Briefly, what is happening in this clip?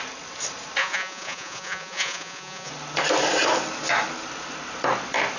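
Beads of a shamballa bracelet clicking against each other as it is handled, with short rustles of the waxed cord, in irregular clusters of clicks.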